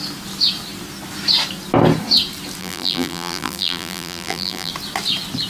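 Chocolate whipped cream dropped into a plastic dish and spread with a metal spatula, giving a soft knock about one and a half seconds in. Faint, short, high falling squeaks repeat throughout.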